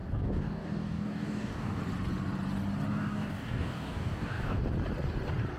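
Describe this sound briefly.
Road traffic.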